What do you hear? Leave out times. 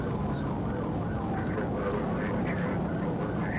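Police cruiser's steady road and engine noise at speed.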